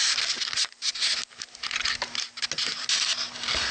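Irregular rustling, scratching and clicking of a handheld camera being handled and moved, with no guitar being played, over a faint steady hum.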